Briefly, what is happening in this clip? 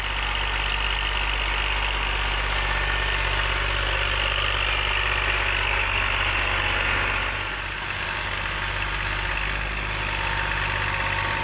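A 25-horsepower Kubota compact tractor's diesel engine running steadily under load, driving a 72-inch Agrotrend three-point-hitch snow blower that throws snow. The steady rush of the blower sits over the engine's low note.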